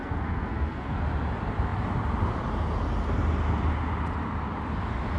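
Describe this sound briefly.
Road traffic on a city street.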